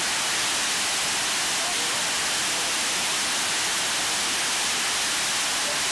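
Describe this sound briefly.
Tortum Waterfall: a large waterfall's falling water and spray making a loud, steady, unbroken rush.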